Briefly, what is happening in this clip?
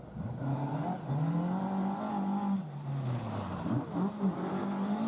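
Rally car engine revving hard as the car drives the stage.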